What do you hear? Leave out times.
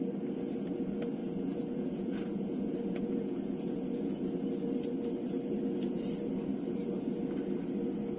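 Steady jet-engine hum inside the cabin of a Wizz Air Airbus A320-family airliner, engines at low power on the runway before the take-off roll, with a steady mid-pitched tone and no rise in power.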